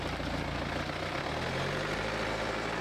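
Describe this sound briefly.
BMW 320d GT's four-cylinder turbodiesel engine running.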